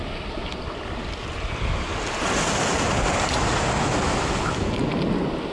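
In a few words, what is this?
ocean waves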